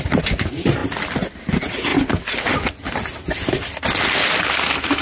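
A cardboard box being opened: tape cut and flaps pulled back with short scuffs and knocks, then from about four seconds in, crumpled packing paper rustling loudly as hands dig into it.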